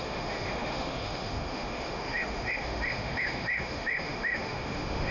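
Countryside ambience: insects droning steadily in two high tones, with a bird giving a quick run of about seven short chirps, about three a second, in the middle.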